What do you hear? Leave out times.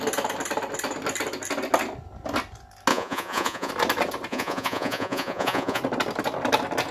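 Matchbox Shufflie Farm playset's battery motor running, its plastic track mechanism giving a fast, even clatter as the toy animals shuffle along the grooves.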